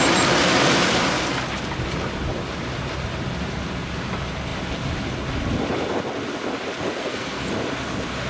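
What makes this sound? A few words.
wood chipper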